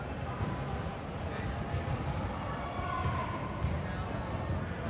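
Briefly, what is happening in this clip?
Basketball bouncing on a hardwood gym floor, with voices of players and spectators echoing in a large gym hall.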